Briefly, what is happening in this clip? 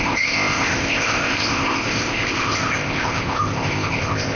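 Persian cat biting and chewing grass blades: small irregular crunching ticks.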